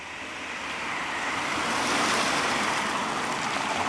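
BMW E46 330d's M57 inline-six turbodiesel driving past at speed on a gravel road, with engine and tyre-on-gravel noise. The sound builds to its loudest about two seconds in and stays loud as the car moves away.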